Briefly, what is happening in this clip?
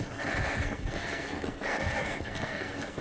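Mountain bike climbing a rocky dirt singletrack: tyres crunching and the bike knocking over rocks and roots.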